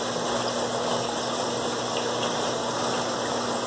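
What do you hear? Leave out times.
Aquarium pumps and filters running in a fish room: a steady hum under a continuous rush of water and air.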